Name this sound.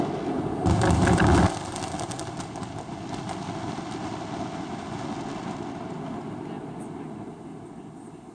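fireworks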